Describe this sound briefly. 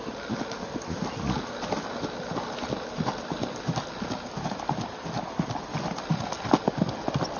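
Hoofbeats of a gaited mare being ridden on a soft dirt arena.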